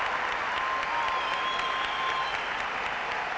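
Large arena audience applauding steadily at the end of a competition routine.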